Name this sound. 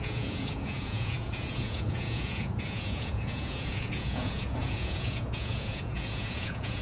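spray paint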